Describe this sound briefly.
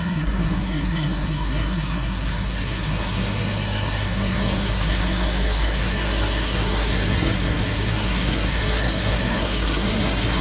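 Kubota compact tractor's diesel engine running steadily as the tractor drives slowly, towing a trailer.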